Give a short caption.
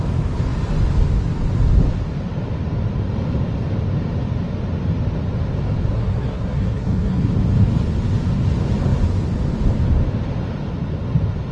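Wind buffeting the microphone over the steady wash of sea surf breaking on rocks.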